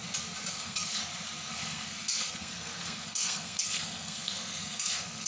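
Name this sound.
stirring pan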